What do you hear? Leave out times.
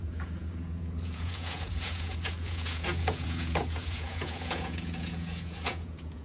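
Dry leaf tinder bundle crinkling and crackling as it is crumpled and shaped in the hands, with many small irregular clicks. A steady low hum runs underneath.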